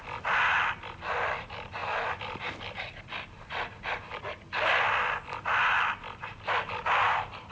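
Loud animal calls in a string of rough, noisy bursts, bunched at the start and again about four and a half seconds in, over a low steady hum. They cut off suddenly near the end.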